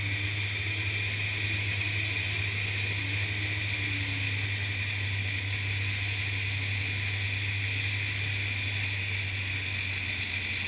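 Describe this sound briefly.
Snowmobile running at a steady cruising speed along a packed trail, a constant engine drone with a steady hiss over it and no change in pace.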